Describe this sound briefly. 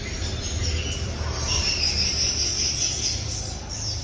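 Small birds chirping and calling in the trees.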